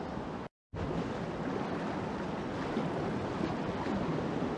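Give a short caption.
Steady rushing of river water over shallow rocky rapids, heard from a kayak on the water.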